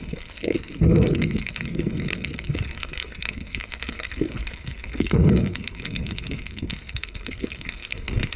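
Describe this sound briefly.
Underwater noise heard through a diving camera's waterproof housing during a spearfishing dive.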